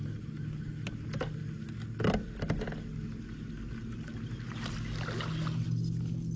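Boat motor running steadily with a low hum, with a few sharp knocks on the boat about one to two and a half seconds in, the loudest near the middle.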